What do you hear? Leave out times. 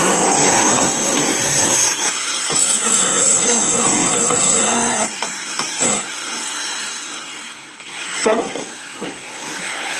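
Electric rotary hammer with a chisel bit breaking out brickwork.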